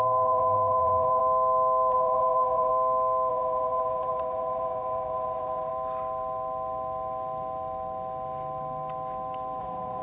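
Tuned metal rods of a Pythagorean tone generator ringing on together as four steady pure tones, slowly fading away without being struck again.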